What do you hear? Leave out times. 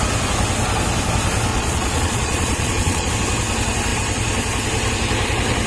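Large band sawmill running steadily while a palm trunk is sawn lengthwise.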